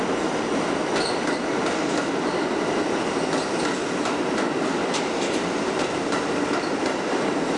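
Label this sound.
subway train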